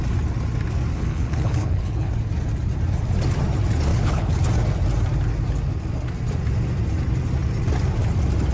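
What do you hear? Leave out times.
Cargo truck's diesel engine and road noise heard from inside the cab while driving, a steady low drone that hardly changes. The truck is running unladen.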